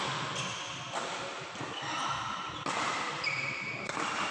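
Badminton racket strings hitting a shuttlecock during a fast rally: four sharp hits a second or more apart, the last on a jumping overhead smash, echoing in a large indoor hall.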